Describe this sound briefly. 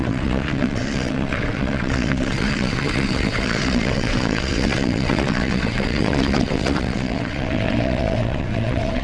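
Wind buffeting the microphone of a handlebar-mounted action camera, with the rumble of a knobby fat tyre rolling over a dirt and gravel trail; a loud, steady noise with a deep rumble throughout.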